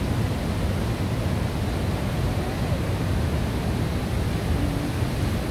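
Steady rushing of the Düden Waterfall's falling water, an even noise with no breaks.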